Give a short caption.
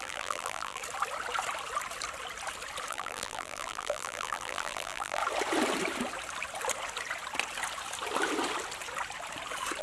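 Shallow stream water trickling and gurgling steadily, with a few louder gurgles. Scattered sharp taps of a knife and cleaver on a wooden chopping board come through as red bell pepper is sliced and diced.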